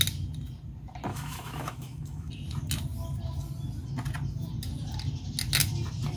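A few sharp metallic clicks and taps at uneven intervals as a carburetor's top cover and bolts are handled and fitted by hand, the loudest near the end, over a low steady hum.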